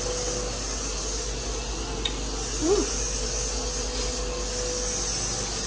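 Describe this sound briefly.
Steady room background noise.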